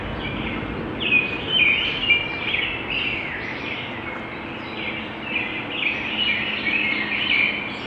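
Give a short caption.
Wild turkeys calling, including gobbling from a strutting tom, among many short, high chirping calls.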